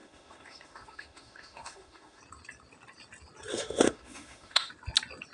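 Pot of instant noodles and spinach simmering on a gas burner with a faint crackle. About three seconds in, a sip of the hot broth is slurped from a spoon, followed by a few sharp lip smacks as it is tasted.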